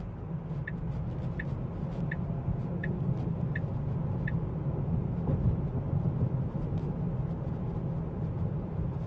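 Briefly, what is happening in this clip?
Steady road and tyre noise inside the cabin of a Tesla Model 3 electric car driving along.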